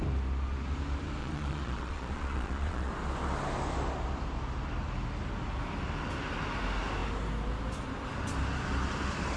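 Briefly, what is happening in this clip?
Busy road traffic: cars and trucks passing close by one after another over a steady low rumble.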